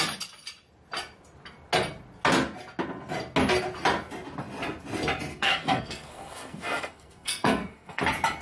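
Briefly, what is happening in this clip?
Steel receiver hitch bar and mounting brackets clanking and clinking as they are handled and lifted onto the mounting studs, a string of sharp metal knocks.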